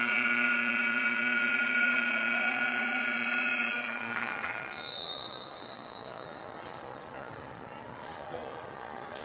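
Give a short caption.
Voices calling out across an indoor soccer field, with a few sharp knocks.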